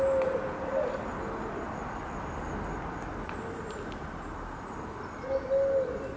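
Cooing of a dove in the background: a phrase of low, soft coos near the start and another about five and a half seconds in, over a steady low background hiss.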